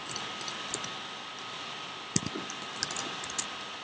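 Computer keyboard keys and mouse buttons clicking in short irregular runs, over a faint steady hiss.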